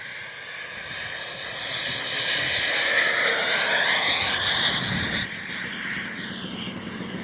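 HSD F-16 radio-controlled jet's electric ducted fan whining as it makes a fast pass: the sound swells to its loudest about three and a half to four and a half seconds in, then fades as the pitch of the whine drops while it flies away.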